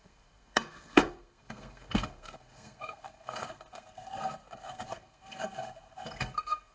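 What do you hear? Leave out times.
Screwdriver and metal parts of an old electric hotplate being worked as its rusty cast-iron top is unscrewed and taken off.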